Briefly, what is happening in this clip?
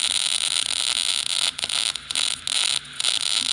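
MIG welding arc with .035 wire in short-circuit transfer: a steady crackling hiss that keeps breaking off briefly over the first two-thirds.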